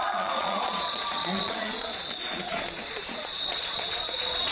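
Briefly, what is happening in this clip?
Audience cheering and clapping.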